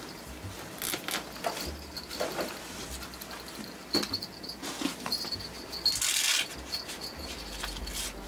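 Scattered rustling and light clicks of close handling, with one louder rustle about six and a half seconds in.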